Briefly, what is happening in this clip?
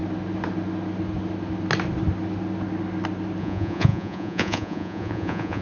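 Irregular sharp plastic clicks and taps as the Itel A41 phone's back cover and battery are handled: the battery is taken out and fitted back in. A steady low hum runs underneath.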